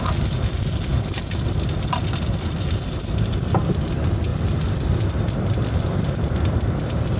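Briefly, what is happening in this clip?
Dumplings frying in oil in a small frying pan over a canister gas stove: a loud steady sizzle with scattered crackles.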